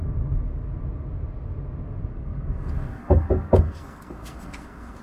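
Steady low rumble of a car driving, then three quick knocks on a panelled front door a little past halfway.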